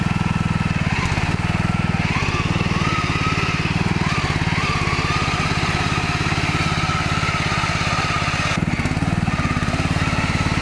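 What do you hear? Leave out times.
Husqvarna riding lawn mower's engine running steadily under load as the mower drives through mud and leaves, with a high whine that wavers up and down.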